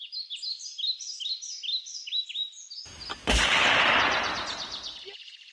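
Birdsong of quick downslurred chirps, about four a second. A little past halfway a single loud gunshot goes off, and its echo fades over about a second and a half while the birds keep singing.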